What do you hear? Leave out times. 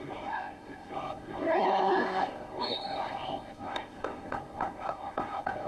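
Shouted calls from players and coaches across a lacrosse field.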